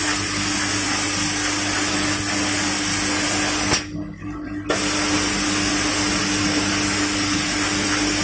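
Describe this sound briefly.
Automatic spray-painting machine's spray gun hissing as it sprays, cutting off briefly several times, over a steady machine hum and water running in the booth's water curtain.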